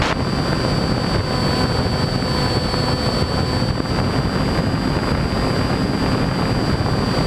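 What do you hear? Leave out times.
RC airplane's motor and propeller running steadily at cruise with a steady high whine, under heavy wind rush over the onboard microphone.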